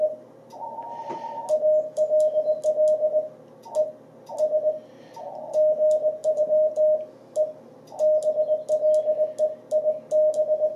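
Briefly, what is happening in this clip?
Morse code (CW) from an amateur radio transceiver: a steady tone of about 600 Hz keyed on and off in dots and dashes, with faint clicks along with the keying.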